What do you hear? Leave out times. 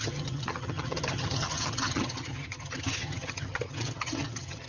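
Twin-shaft industrial scrap shredder running, its drive humming steadily while the cutter discs crunch through tubular scrap in a dense, irregular stream of cracks and snaps.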